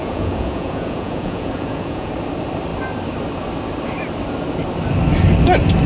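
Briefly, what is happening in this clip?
Road and engine noise inside a van's cabin.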